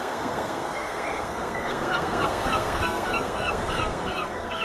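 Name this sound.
sea waves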